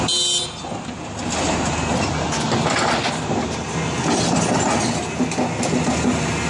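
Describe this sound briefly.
Volvo wheel loader's diesel engine running hard under load as it pushes a large marble block, with rumbling and scraping from the block and the chained tyres on the rock.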